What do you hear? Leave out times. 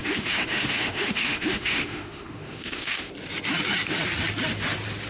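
Hand pruning saw cutting through stems and roots in the soil, rasping back and forth in quick, even strokes.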